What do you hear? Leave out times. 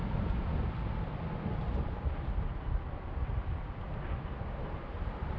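Airflow buffeting an action camera's microphone during a tandem paraglider flight: a steady, low rushing noise, with a faint thin whistle that wavers slowly in pitch.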